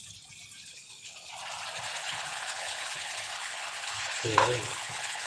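Beef sizzling in a hot metal wok, the steady frying hiss swelling up about one and a half seconds in as a spoonful of Worcestershire sauce goes into the pan and is stirred with a metal spoon. A small clink of the spoon on the pan comes partway through.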